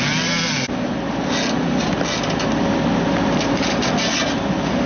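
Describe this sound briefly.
MST backhoe loader's engine running steadily under working load as the hydraulic arm works.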